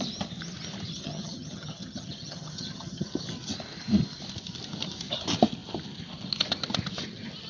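A herd of black goats feeding at troughs: goats call out a few times over a steady shuffling and rustling, with a few sharp knocks and a quick run of clicks about six and a half seconds in.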